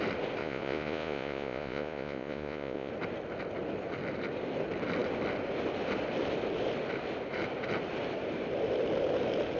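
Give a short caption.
Steady wind rush on a bike-mounted camera's microphone, mixed with mountain bike tyres rolling on loose dirt and small rattles and knocks from the bike over bumps as it rides fast downhill.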